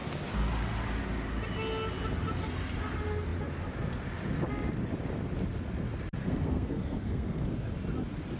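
Loud, dense road traffic noise with a short horn toot about two seconds in, and a momentary dropout a little after six seconds.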